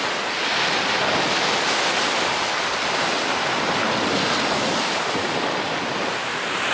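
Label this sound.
sea waves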